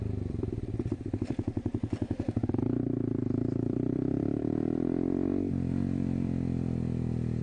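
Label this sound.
motorcycle exhaust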